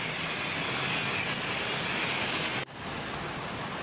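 Bus running at close range: a steady rushing noise of engine and road, broken by a brief dropout about three seconds in.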